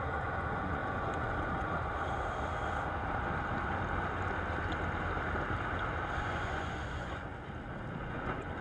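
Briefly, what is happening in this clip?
Steady drone of a boat's engine and propeller carried through the water, heard underwater through the camera housing.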